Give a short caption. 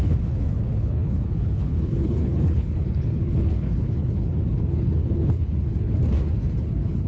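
Steady low rumble of a jet airliner in flight, its engines and airflow heard from inside the passenger cabin, with a few faint clicks.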